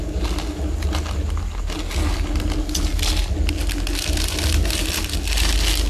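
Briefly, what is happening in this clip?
Plastic instant-noodle packet crinkling and being torn open as it is handled, a dense run of irregular crackles, with a steady low rumble underneath.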